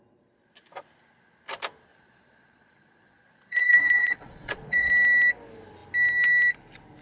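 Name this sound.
car engine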